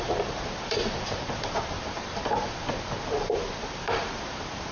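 A few scattered light clicks and taps of a socket and screws against metal parts as mounting screws are finger-threaded on a Briggs & Stratton push-mower engine; the sharpest click comes about four seconds in.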